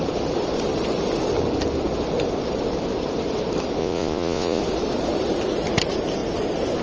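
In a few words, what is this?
ambient noise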